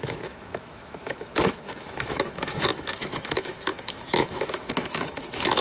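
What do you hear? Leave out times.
A cardboard toy box and its clear plastic packaging being handled.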